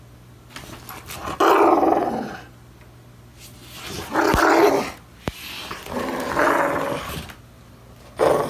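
Pit bulls playfighting, growling in four short bouts, the loudest about one and a half seconds in, with a sharp knock near the middle.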